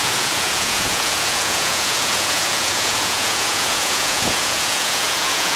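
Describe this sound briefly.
Heavy monsoon rain pouring down, a steady dense hiss with no let-up.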